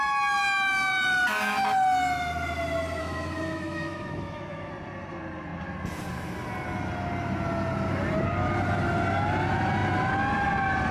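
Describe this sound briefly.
Sirens on fire apparatus responding: several wailing sirens rising and falling over one another.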